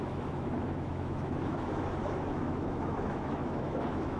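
Boat engines running steadily, a low drone mixed with wind and water noise.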